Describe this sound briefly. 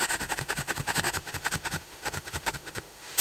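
Knife blade shaving thin curls off a split stick to make a feather stick: scattered scrapes and clicks.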